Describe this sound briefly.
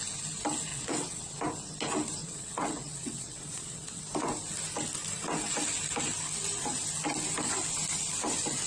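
Raw chicken pieces frying in oil and spice paste in a kadai, sizzling while a spatula knocks and scrapes against the pan as it is stirred.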